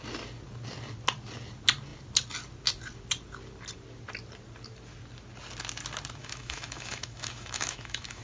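A crunchy, spicy cheese-ball snack being chewed: a run of sharp crunches about one to three seconds in, then softer, steadier chewing later on.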